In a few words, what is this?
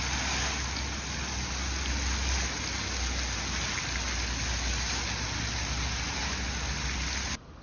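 fountain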